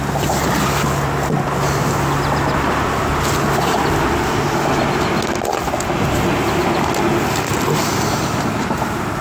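Steady outdoor background noise with a few sharp knocks and clicks close by: one early on, a quick cluster a little past halfway and two more near the end.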